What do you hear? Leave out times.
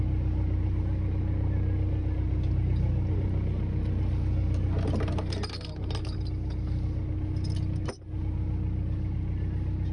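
Fishing boat's engine running steadily, a deep even drone, with a few knocks and clinks of gear handled on board.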